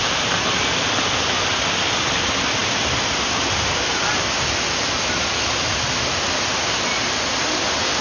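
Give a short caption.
Steady rush of falling water from an artificial rainforest waterfall and mist effect: an even hiss with no break.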